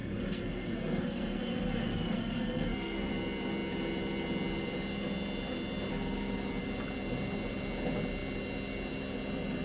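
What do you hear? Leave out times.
Steady hum of a CNC milling machine and shop machinery running idle, with no cutting.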